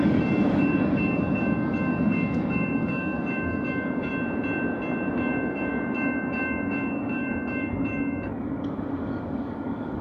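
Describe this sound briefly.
The tail end of a double-stack container train rolling through a grade crossing and pulling away, a steady rumble throughout. Over it the crossing's warning bell rings with evenly repeated strikes.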